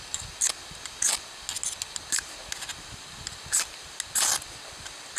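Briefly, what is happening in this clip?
A ferrocerium fire-starter rod scraped with a metal striker over a gas canister stove's burner to throw sparks and light it: about nine quick, sharp scrapes at uneven intervals.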